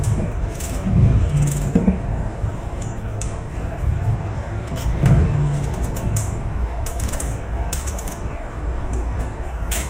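Small kitchen knife peeling the hard rind off pumpkin pieces by hand: faint, irregular clicks and scrapes of the blade through the rind, with light taps on a wooden cutting board.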